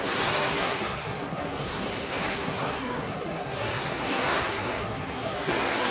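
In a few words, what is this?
river water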